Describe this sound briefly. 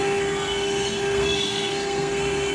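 CNC router spindle whining steadily as its bit routes grooves into an MDF sheet, over the hiss of the cut.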